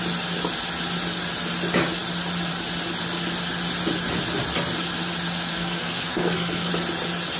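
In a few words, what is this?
water tap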